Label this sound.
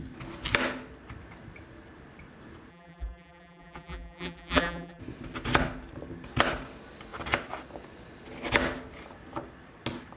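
knife chopping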